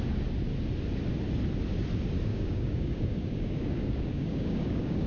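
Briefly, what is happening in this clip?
Ocean surf breaking on a beach, a steady rush of waves with wind buffeting the microphone.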